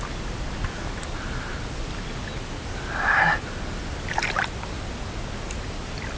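Shallow water sloshing and gurgling around a hand holding an asp in the water for release. The loudest gurgle comes a little past three seconds in, followed about a second later by a few short crackly splashes.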